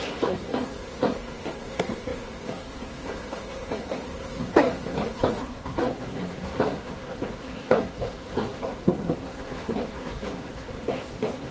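Paintbrush dabbing and stroking oil paint onto canvas: a faint run of irregular soft taps and scratchy strokes, the loudest about four and a half seconds in.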